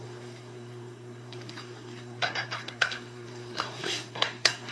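Small plastic clicks and taps of batteries being fitted into a battery compartment, a loose run of them in the second half, over a steady low hum.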